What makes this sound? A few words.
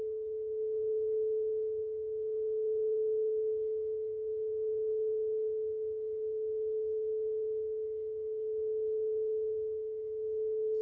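singing bowl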